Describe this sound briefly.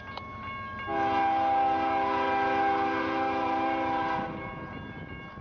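CSX diesel locomotive's multi-chime air horn sounding four long blasts as the train approaches, over the steady rumble of the diesel engine.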